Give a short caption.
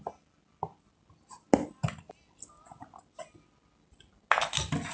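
Scattered small clicks and knocks of hands picking pomegranate seeds and dropping them into a plastic container.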